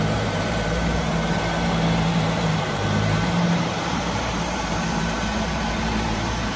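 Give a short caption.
Neato Botvac D-series robot vacuum running, its motors giving a steady hum with a thin high whine above it. The low part of the hum swells and fades now and then as it works.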